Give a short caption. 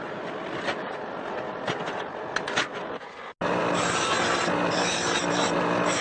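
Oxy-fuel cutting torch hissing as it cuts a hinge piece from steel plate.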